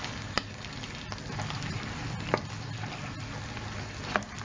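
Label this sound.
stir-frying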